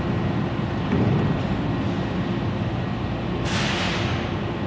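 Washington Metro railcar standing at the platform with its equipment running steadily. Its side doors shut with a short thump about a second in. Near the end comes a loud hiss of air that fades over about a second, as the air brakes release before the train departs.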